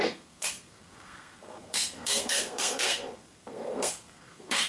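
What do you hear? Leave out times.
Small magnetic balls clacking and snapping together in quick clusters of sharp clicks.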